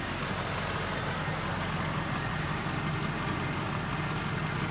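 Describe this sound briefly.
Engine of a 2005 GMC C5500 medium-duty truck idling steadily, heard close up in the open engine bay, running smoothly.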